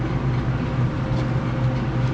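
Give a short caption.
Steady low hum of running machinery.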